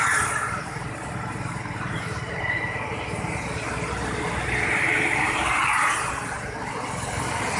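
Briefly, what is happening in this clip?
Road traffic: a steady low rumble with a few vehicles swelling past.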